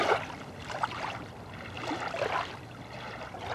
Lake Luodis, Lithuania, shore
sunny and windy day. at lakeshore